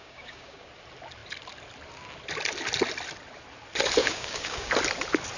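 Water of a small river flowing and trickling, faint at first, briefly louder near the middle, then louder from about three and a half seconds in, with scattered small clicks and gurgles.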